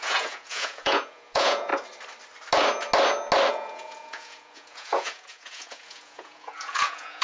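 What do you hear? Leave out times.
Hammer strikes knocking a wooden joint together amid the clatter of wood and tools being handled.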